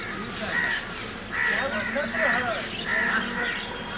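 Crows cawing: three harsh calls come about one and a half seconds in, close together over the next two seconds, over the voices of people talking.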